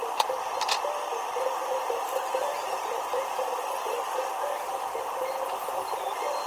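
Starch-coated pork chop sizzling steadily in shallow oil in a pan over lowered heat, with a few sharp clicks about half a second and half a second in.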